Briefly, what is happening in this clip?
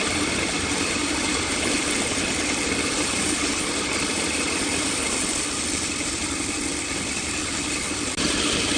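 Band saw running steadily as its blade cuts through a thick pine board.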